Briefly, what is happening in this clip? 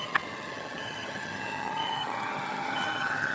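Radio-controlled Starship Enterprise model aircraft flying low past.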